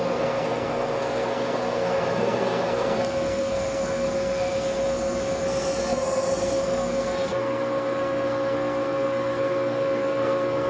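Motor-generators of early JR 115 series 0-bandai electric multiple-unit cars running while the train stands, giving a steady high hum over a lower drone. The recording cuts to a different car's generator, with a slightly different hum, about three seconds in and again about seven and a half seconds in. A brief high whine comes about five and a half seconds in.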